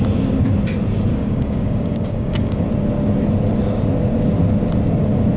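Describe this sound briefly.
Inside a Berlin S-Bahn class 484 electric multiple unit under way: a steady rumble of wheels on rail with the hum of the electric traction drive.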